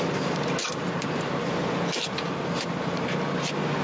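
Buick B-body station wagon's engine idling steadily after a cold start on a car that had sat for a long time, with a few short sharp clicks or knocks over it.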